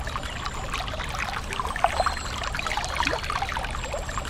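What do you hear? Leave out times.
Small forest stream trickling and splashing steadily over rocks, with faint high bird chirps now and then.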